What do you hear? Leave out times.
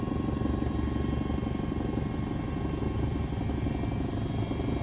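Helicopter engine and rotor droning steadily, heard from inside the cabin.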